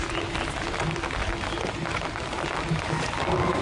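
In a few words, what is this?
ambience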